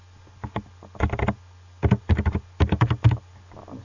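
Typing on a computer keyboard: a quick run of keystrokes in three short bursts.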